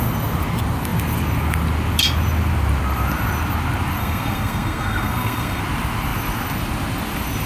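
A steady low rumble of background noise, with two sharp clicks about one and a half seconds in.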